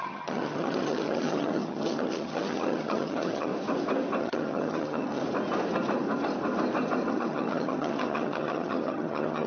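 Nimitz-class aircraft carrier's anchor chain paying out at high speed: heavy steel links clattering through the hawse pipe in a continuous, rapid rattle, with a sudden change in the sound about half a second in.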